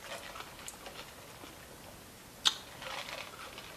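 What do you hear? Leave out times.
Drinks being sipped through straws from plastic cups: small clicks and knocks of cup and straw.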